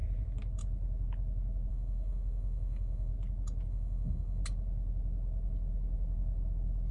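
Steady low hum with a few faint, short clicks as a stylus taps the touchscreen of an Autel scan tool.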